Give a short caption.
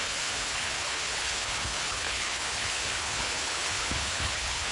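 Heavy rain falling, a steady even hiss, with a few brief low thumps.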